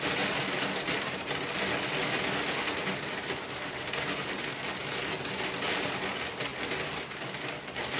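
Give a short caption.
Bathwater sloshing as a bather shifts position in a clawfoot tub.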